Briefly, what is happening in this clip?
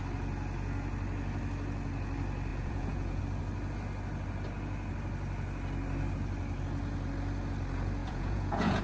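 JCB 3DX backhoe loader's diesel engine working under load.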